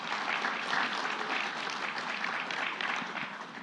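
Audience applauding, steady at first and dying away near the end.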